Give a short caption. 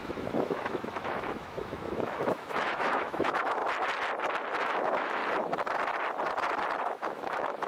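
Wind buffeting the microphone and the road noise of a bicycle rolling along city streets, with passing traffic.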